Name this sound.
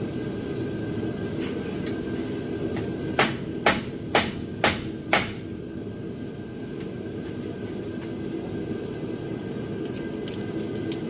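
hammer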